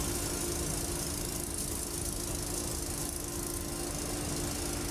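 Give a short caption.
SEPTA AEM-7 electric locomotive approaching with its passenger train.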